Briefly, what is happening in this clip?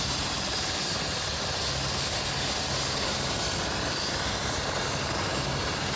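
Twin-turbine AgustaWestland AW109 helicopters running close by as one hovers over the helipad: a high steady turbine whine over the continuous beat of the main rotors.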